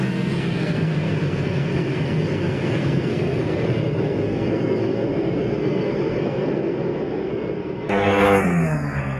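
Racing superbike engines at high revs. About eight seconds in, one bike passes close, louder, its pitch falling as it goes by.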